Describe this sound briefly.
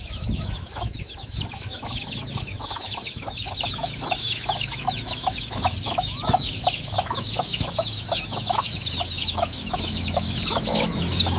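Free-range native chickens clucking.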